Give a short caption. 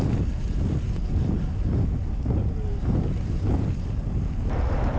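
Heavy wind buffeting the rider's camera microphone at racing speed, over the rumble of gravel-bike tyres on a gravel road, with a few sharp clicks and rattles from the bike.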